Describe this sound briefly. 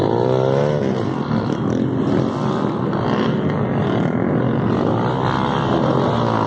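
Motocross dirt bike engines revving hard as the riders race over the dirt jumps, the pitch rising and falling again and again with throttle and gear changes as several bikes overlap.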